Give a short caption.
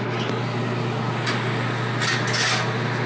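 Kitchen clatter of metal and dishes over a steady low hum. Short clinks come scattered through.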